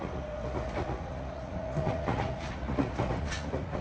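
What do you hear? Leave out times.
JR East 205 series 5000 subseries motor car with a Toyo IGBT-VVVF inverter running on the line: a steady rumble with wheels clicking over rail joints.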